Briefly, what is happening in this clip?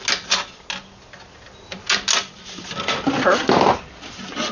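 Aviation tin snips cutting short slits into the rim of a thin metal duct fitting: about eight crisp metallic snips at irregular intervals, several in quick pairs.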